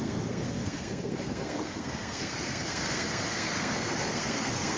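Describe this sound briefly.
Wind buffeting the microphone over the steady wash of ocean waves breaking on the shore.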